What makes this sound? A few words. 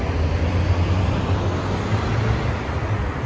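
road traffic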